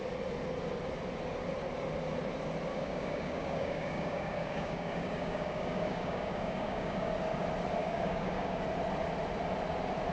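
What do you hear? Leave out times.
Tokyo Metro 7000 series subway train running, heard from inside the car.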